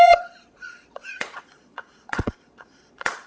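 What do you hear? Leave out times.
A man's laughing shriek.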